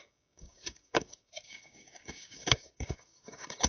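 Trading cards being handled, one card at a time slid off a stack and flipped over: a string of irregular short, sharp clicks and snaps of card stock.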